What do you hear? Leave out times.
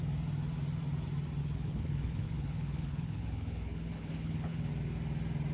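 Semi-truck diesel engine idling steadily close by, an even low hum.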